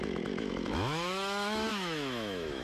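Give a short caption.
Stihl MS 193 two-stroke chainsaw revved up and down in three quick blips.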